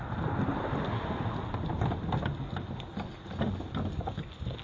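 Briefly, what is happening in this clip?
Bicycle riding noise: tyres crackling over a rough surface, with many small rattles and clicks.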